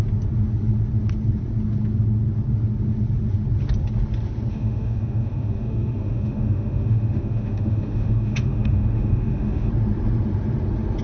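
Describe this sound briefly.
Steady low rumble of a moving car, heard inside its cabin: road and engine noise while cruising, with a few faint clicks.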